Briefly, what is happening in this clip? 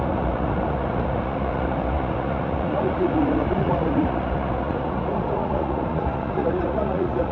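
Toulouse metro VAL 206 rubber-tyred train running through a tunnel at steady speed: a continuous rolling noise with a steady motor whine.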